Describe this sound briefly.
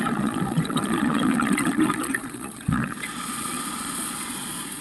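Scuba diver breathing through a regulator underwater.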